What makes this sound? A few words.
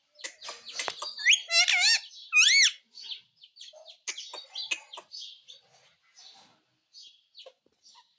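parakeet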